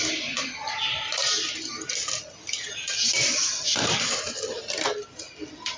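Kitchen utensils being handled: a spoon and containers clinking and knocking, with several sharp knocks, the loudest about four seconds in.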